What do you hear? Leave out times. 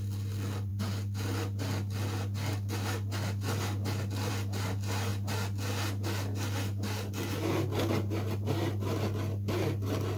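Scattered light clicks and scrapes of a scalpel trimming covering tissue on a balsa model wing.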